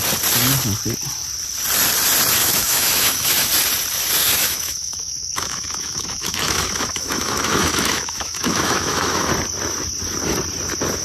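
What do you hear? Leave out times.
Steady high-pitched chirring of insects such as crickets or cicadas.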